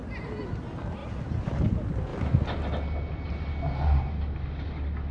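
Outdoor city ambience: a low, steady traffic rumble with faint voices and a few short high chirps. The background changes about two and a half seconds in.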